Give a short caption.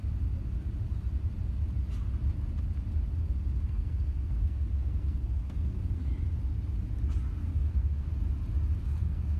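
Airliner cabin noise as the jet moves on the ground.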